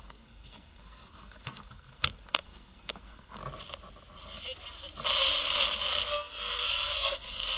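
Tetley portable AM/FM clock radio being tuned by hand: the sound through its small speaker drops out between stations, with a few clicks and scrapes from the tuning wheel, then a station's broadcast comes in again about four and a half seconds in.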